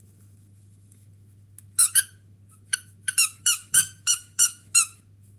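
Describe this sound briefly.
Squeaky dog toy squeezed in quick runs of short, high squeaks, each dipping slightly in pitch.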